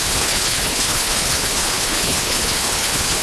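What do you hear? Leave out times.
Loud, steady static-like hiss, even and unchanging, with no other sound in it.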